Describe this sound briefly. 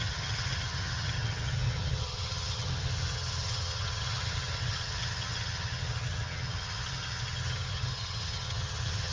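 Small motor running steadily with a low, even hum.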